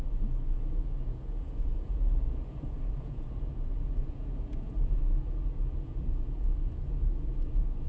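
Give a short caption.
Steady low rumble of a car's engine and tyres on the road, heard from inside the cabin while driving.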